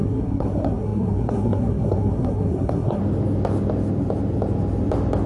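Chalk writing on a chalkboard: a string of short, irregular taps and scratches as letters and bond lines are drawn, over a steady low hum.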